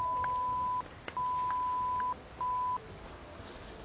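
A steady 1 kHz censor bleep tone, sounded three times in quick succession: about a second, again about a second, then a short half-second one. It is the standard bleep laid over swearing. A sharp click falls between the first two tones, and there is faint background noise in the gaps.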